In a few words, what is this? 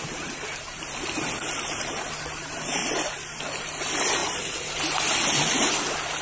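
waves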